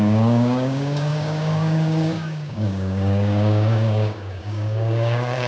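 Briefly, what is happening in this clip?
Rally car engine at full throttle, revs climbing and dropping again and again through gear changes and lift-offs for corners, with a hiss of tyres sliding on loose gravel.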